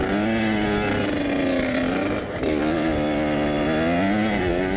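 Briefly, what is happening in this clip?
Dirt bike engine revving up and down over and over as it is ridden hard around a motocross track, the throttle opening and closing between jumps and corners, with a few brief sudden drops in the sound.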